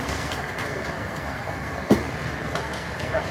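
Room noise in a press hall with faint background voices, a sharp click just after the start and a short thump about two seconds in.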